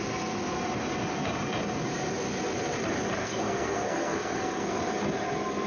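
Enoden electric train passing close by at a level crossing, its wheels running on the rails in a loud, steady noise as the cars go past and draw away.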